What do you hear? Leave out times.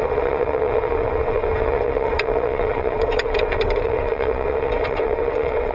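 Big-block Ford V8 in a dragster heard from on board.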